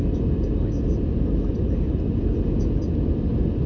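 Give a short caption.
Airliner cabin noise during the climb after take-off: the jet engines and rushing air make a dense, steady low rumble, heard from a window seat inside the cabin. Faint light ticks come and go over it.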